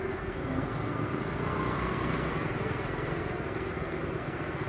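Motorcycle engine running steadily at idle while creeping forward in slow traffic, with other vehicles' engines running close by.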